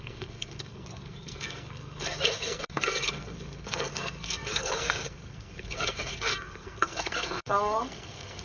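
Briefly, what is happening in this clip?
Metal ladle stirring and scraping around an aluminium pot of thick, hot soup paste in repeated strokes, with the mixture sizzling on the heat.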